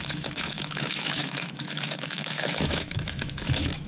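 Crinkling plastic wrapper of a trading-card pack being opened and handled: a dense, crackling rustle that dies down near the end.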